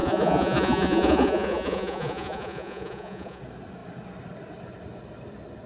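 A motor vehicle passing by: engine and road noise that swells to its loudest about a second in, then fades away steadily.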